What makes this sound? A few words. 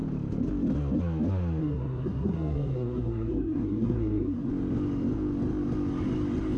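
dirt bike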